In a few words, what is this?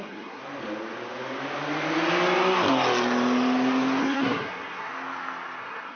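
car exhaust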